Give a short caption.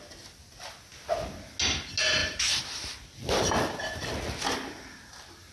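Ceramic wall tiles clinking and knocking against one another as they are taken from a stack and set onto the wall. The sharp clinks come irregularly.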